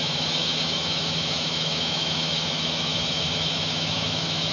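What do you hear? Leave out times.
Countertop blender motor running at speed, blending a milkshake of milk and ice cream.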